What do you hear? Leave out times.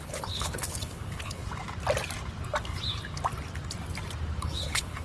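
Water splashing and sloshing in a plastic kiddie pool as an English bulldog puppy wades through it and paws at a ball, with many small, sharp splashes and drips.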